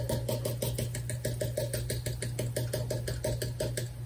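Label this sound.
spice jar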